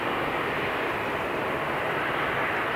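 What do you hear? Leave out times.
Jet noise from a Boeing 777-300ER's two GE90 turbofans on final approach, heard from behind as the airliner descends away toward the runway. It is a steady rush and rumble.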